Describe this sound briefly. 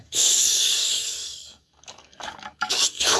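Plastic Duplo toys being handled and moved on the floor.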